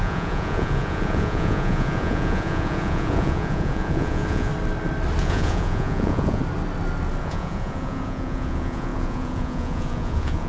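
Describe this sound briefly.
Double-decker bus engine running, heard from inside on the upper deck, its note rising and falling as the bus drives.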